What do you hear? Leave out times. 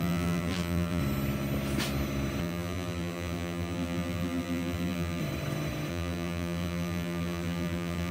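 Sculpfun S9 diode laser cutter cutting balsa: its stepper motors hum as the head moves, the tones shifting in pitch a few times, over the steady drone of a small fume extractor fan.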